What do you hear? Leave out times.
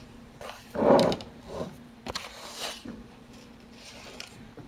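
Gerbils scrabbling and digging in shredded paper bedding, rustling in several short bursts.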